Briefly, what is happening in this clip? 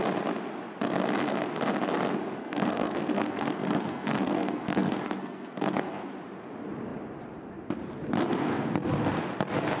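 Aerial fireworks display: shells bursting overhead in a dense, rapid run of bangs and crackling, which swells and dies away in waves.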